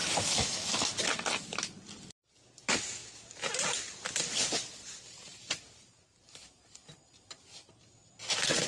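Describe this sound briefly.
Dry oil palm fronds and vegetation rustling and crackling in repeated bursts, with sharp clicks and snaps between them.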